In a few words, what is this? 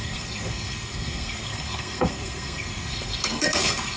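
wok spatula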